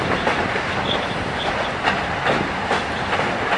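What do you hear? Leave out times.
Freight train's hopper cars and caboose rolling past, the wheels clicking irregularly over the rail joints.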